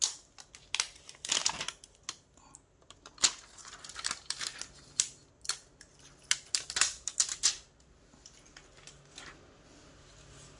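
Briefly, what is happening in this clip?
Unboxing handling noise from packaging: a few scattered sharp clicks.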